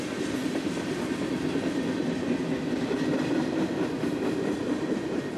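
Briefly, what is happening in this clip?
Freight train of tank cars, gondolas and covered hoppers rolling past at speed: a steady rumble of steel wheels on rail, with a quick run of clicks as the wheels pass over rail joints.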